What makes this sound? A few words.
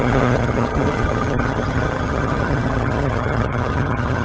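motorcycle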